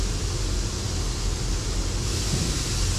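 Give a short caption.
Steady hiss with a low rumble underneath, and no distinct event standing out.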